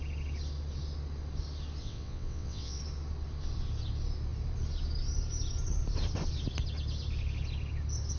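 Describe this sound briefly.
Small birds chirping, with a few short rapid trills, over a steady low rumble.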